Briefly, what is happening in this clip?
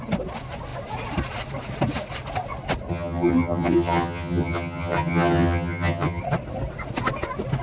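A few faint, low cooing calls from a bird, over a steady low hum and scattered light clicks and knocks.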